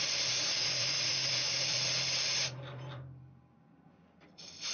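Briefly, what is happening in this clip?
Compressed-air blow gun blowing chips off a freshly knurled bar on the lathe: two long bursts of hiss.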